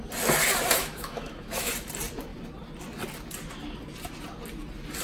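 Paper food wrapper and cardboard takeout boxes being handled: rustling, loudest about half a second to half a second in, with a few light clicks and knocks.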